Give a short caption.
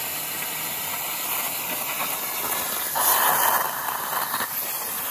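CNC plasma torch cutting 3 mm mild steel.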